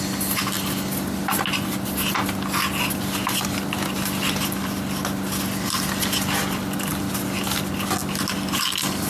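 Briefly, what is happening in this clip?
Leather being hand-stitched and handled.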